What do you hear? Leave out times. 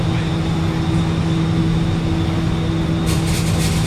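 Alstom Movia R151 metro train standing at the platform, its onboard equipment humming steadily.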